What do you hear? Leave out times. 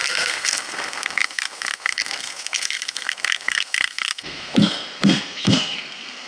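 Hammer striking a chisel held against a stone, working to split it.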